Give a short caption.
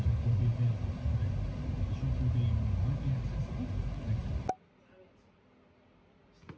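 Low road and engine rumble heard from inside a moving car's cabin, loud and steady.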